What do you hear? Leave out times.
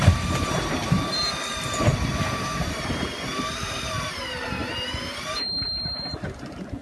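Daiwa Tanacom Bull 1000 electric fishing reel winding in line.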